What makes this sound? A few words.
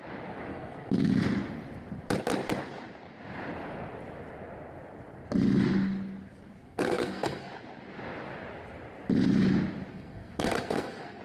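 fireworks cake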